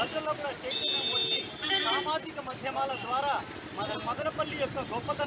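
A man speaking Telugu into a microphone over street traffic, with a vehicle horn sounding briefly about half a second in.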